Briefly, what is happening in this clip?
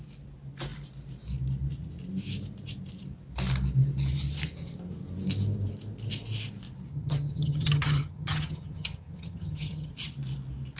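Soft, irregular paper rustling and light clicks as folded paper triangle modules are slid onto and pressed into the rows of a 3D origami figure.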